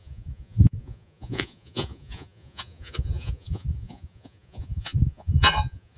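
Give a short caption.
Footsteps crunching and scuffing on stony, gravelly ground, with the knocks and clinks of a metal pan and a small digging tool being carried.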